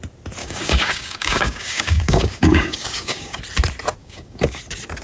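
Blu-ray packaging being handled: uneven rustling and scraping with a few light knocks, strongest in the middle.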